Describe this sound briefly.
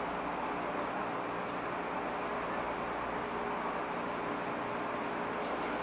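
East Rail line electric train standing at a station platform: a steady hum and hiss from the car's onboard equipment and ventilation.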